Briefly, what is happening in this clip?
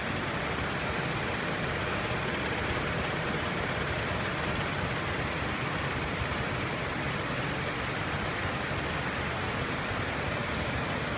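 Steady, loud din of a roasted-peanut processing line: conveyor belts and their gear motors running, with peanuts spilling off a belt.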